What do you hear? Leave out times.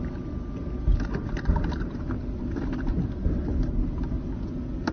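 Steady low rumble of wind and water around a fishing kayak, with scattered sharp clicks and knocks of gear being handled.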